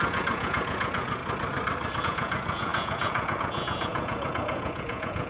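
An engine running steadily at idle, with a fast, even pulsing.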